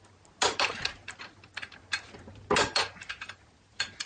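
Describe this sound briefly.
Small metal objects clinking and clattering as they are handled, in irregular clicks.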